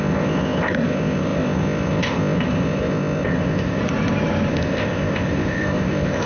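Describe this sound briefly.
JCB 3DX backhoe loader's diesel engine running steadily under load with a steady whine while the backhoe arm digs and lifts soil.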